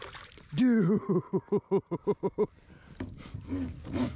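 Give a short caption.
Water splashing as a hooked fish is netted beside a kayak.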